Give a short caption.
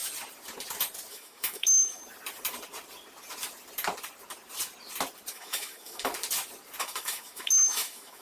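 Curtain eyelet rings clinking and scraping on a curtain rod as a curtain is hung and pushed along it, with fabric rustling.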